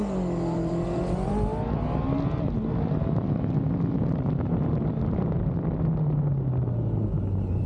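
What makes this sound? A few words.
motorcycle engine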